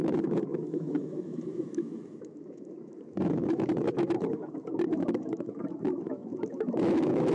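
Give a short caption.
Scuba diver breathing through a regulator underwater: long rushes of exhaled bubbles alternating with shorter, quieter hissing inhalations, roughly three breaths.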